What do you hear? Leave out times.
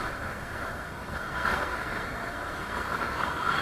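Riding noise from a bicycle rolling along a paved path: a steady hiss and hum of tyres and passing air, with some light rattle.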